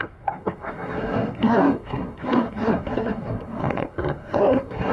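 Plastic Ice Bear vacuum toy pushed back and forth across a tabletop on the wheel under its base, making repeated short rubbing scrapes, with a couple of sharp knocks about four seconds in.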